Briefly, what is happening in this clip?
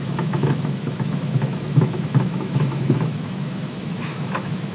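Small spoon stirring soap batter in a plastic cup: faint, irregular ticks and light scrapes against the cup, over a low steady hum.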